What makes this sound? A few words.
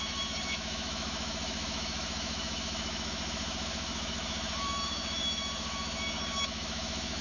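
band saw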